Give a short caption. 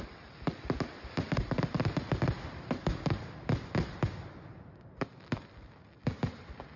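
Fireworks display: aerial shells launching and bursting in rapid volleys of sharp bangs and pops, with short quieter lulls between the volleys.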